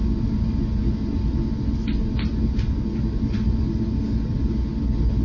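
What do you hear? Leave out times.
Steady hum and hiss with a low rumble, picked up by a security camera's built-in microphone.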